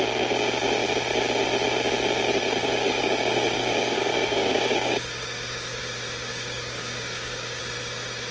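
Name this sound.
hard drive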